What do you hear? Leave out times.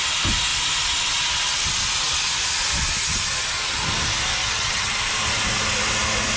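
Miniature steam traction engine venting a jet of steam: a steady hiss.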